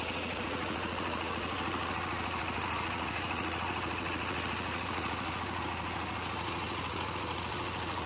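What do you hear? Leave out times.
Generator set's engine running steadily.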